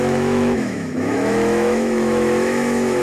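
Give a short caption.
A lifted mud truck's engine revving hard at high rpm as it churns through deep mud, its pitch repeatedly sagging under load and climbing again, with brief drops where the throttle lifts.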